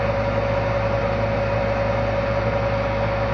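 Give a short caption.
Steady background hum and hiss of room tone, with one constant mid-pitched tone and nothing else happening.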